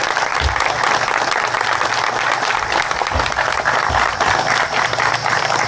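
Crowd applauding, a dense patter of many hands clapping that thins out and dies away near the end.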